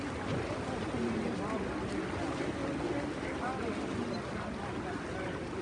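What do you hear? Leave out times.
Splashing and churning water from several swimmers racing, with a steady wash of overlapping voices from people on the poolside, echoing in a large indoor pool hall.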